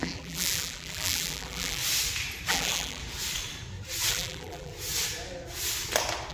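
Hand broom sweeping a concrete floor in quick, even strokes, about one and a half swishes a second. A low thump near the end.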